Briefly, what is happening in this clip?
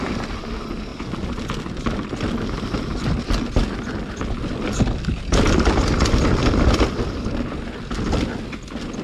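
Mountain bike descending a natural enduro singletrack: tyres rolling over dirt, roots and stones, with the bike rattling and knocking on frequent impacts.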